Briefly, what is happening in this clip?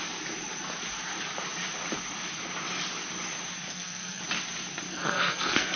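Steady high-pitched insect chorus in the rainforest canopy: two held notes, the higher one pulsing rapidly, with a few faint clicks.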